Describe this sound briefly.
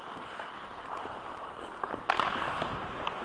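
Ice hockey skates scraping and gliding on rink ice, heard from a helmet camera.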